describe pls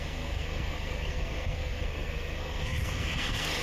Sound effects > Other mechanisms, engines, machines
clip auto (8)
Avensis, Auto, Toyota